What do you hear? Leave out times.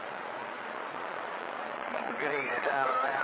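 CB radio receiving distant skip on channel 28: garbled, wavering voices come and go through a steady hiss of static.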